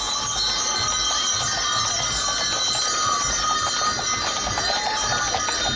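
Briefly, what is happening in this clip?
Bells ringing and jingling steadily as a team of harnessed draught horses passes, over a busy outdoor crowd background.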